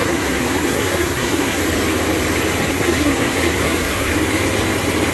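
Hot tub jets running: the water pumps hum steadily under the even rush of churning water.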